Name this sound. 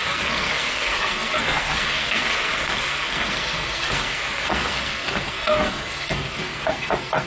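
cooking pot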